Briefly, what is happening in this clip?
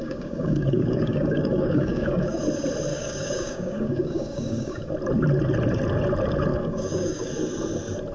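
Scuba regulator breathing underwater.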